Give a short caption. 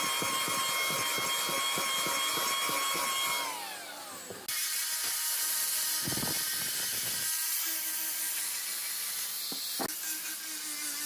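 Electric hand planer running on a round log.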